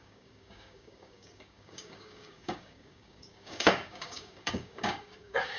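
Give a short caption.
Scattered sharp clicks and knocks from a wooden corner shelf unit being handled and taken apart by hand.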